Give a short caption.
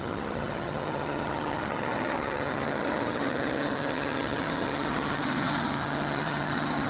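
Railroad passenger cars rolling slowly past. Steel wheels rumble on the rails.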